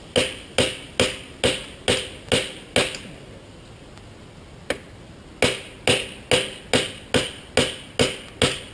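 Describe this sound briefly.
Metal-on-metal hammering on a motorcycle drive chain that has come off and jammed up by the subframe bolt, being knocked free.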